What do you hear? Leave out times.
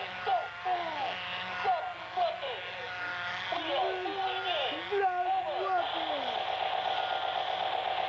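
A small motor buzzing steadily.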